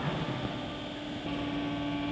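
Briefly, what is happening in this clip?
Merseyrail electric train drawing slowly into an underground station platform: steady running noise and hum.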